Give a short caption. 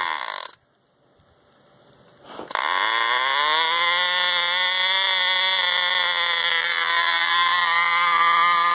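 Cox toy trike's tiny model two-stroke glow engine.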